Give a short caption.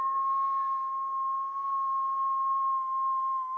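A person whistling a single steady note while breathing in through pursed lips.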